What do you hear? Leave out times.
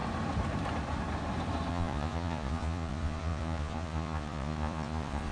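Heavy earthmoving machine's diesel engine running steadily.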